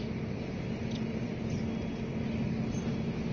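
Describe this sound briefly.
A flock of dark birds flapping and taking off.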